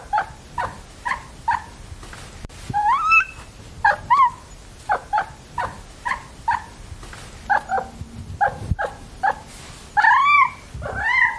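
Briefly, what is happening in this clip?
A kitten mewing over and over.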